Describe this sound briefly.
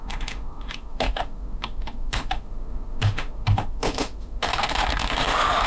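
Typing on a computer keyboard.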